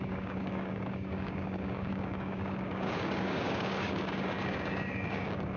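Speedboat engine running steadily at speed, with a steady low hum under the rush of water and wind; the rush swells louder for about a second near the middle.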